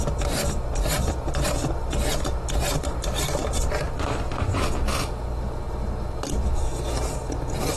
Sound effects > Objects / House appliances
FOLYProp-Blue Snowball Microphone Lightbulb, Unscrew, Screw Nicholas Judy TDC
Unscrewing and screwing a lightbulb.